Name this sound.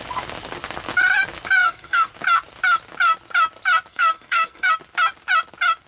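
turkey call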